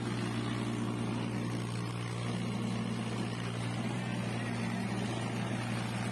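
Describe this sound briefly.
Diesel engines of a Force Orchard and a Swaraj 724 XM Orchard tractor running hard under load as the two pull against each other on a rope, a steady, unbroken drone.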